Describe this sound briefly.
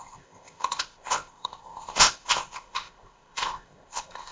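Scissors snipping through a thin aluminium soda can.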